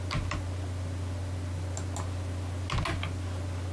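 A few faint keystrokes on a computer keyboard: a pair of quick clicks about a third of a second in, a lone faint one near two seconds, and another pair near three seconds, over a steady low hum.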